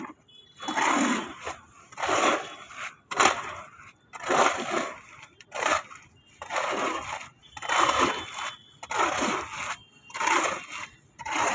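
A shovel scraping and turning wet concrete mix of cement, sand and gravel by hand on the ground. The strokes come in a steady rhythm, about one every second and a bit, with a couple of sharp clicks of the blade against stones in between.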